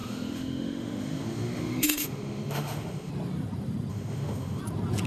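A single sharp metallic clink of small steel parts about one and a half seconds in, over the background sound of a motor vehicle's engine rising steadily in pitch.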